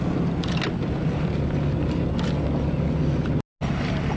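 Boat engine running steadily at low speed, with wind and water noise over it; the sound cuts out for an instant near the end.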